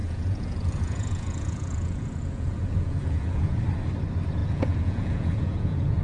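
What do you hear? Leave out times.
Car driving along a city street, heard from inside the cabin: a steady low rumble of road and engine noise.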